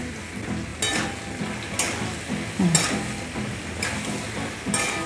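A metal spatula scrapes and turns chopped vegetables in a metal karai, about once a second, over a steady sizzle of the vegetables frying in mustard oil.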